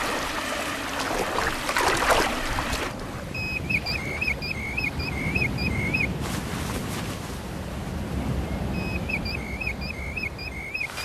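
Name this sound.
splashing water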